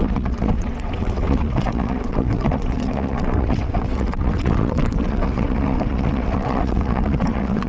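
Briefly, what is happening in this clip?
Electric mountain bike descending a rough trail: wind rushing over the microphone, with a rapid, irregular clatter of the tyres and frame over stones throughout.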